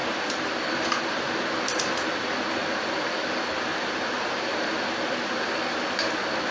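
A hand ratchet and socket working an old spark plug loose by hand, giving a few light clicks in small clusters, over a steady mechanical hum like a fan.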